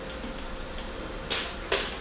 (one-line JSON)
{"title": "cologne, ubierring, kopiergeschaeft", "date": "2008-07-15 00:07:00", "description": "mittags im kopierladen, maschinen und lüftungsgeräusche, koelsche kundengespräche\nsoundmap nrw:\nsocial ambiences/ listen to the people - in & outdoor nearfield recordings", "latitude": "50.92", "longitude": "6.96", "altitude": "55", "timezone": "Europe/Berlin"}